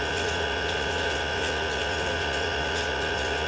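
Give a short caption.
Mini benchtop centrifuge spinning tubes of blood: a steady motor hum with a high, even whine.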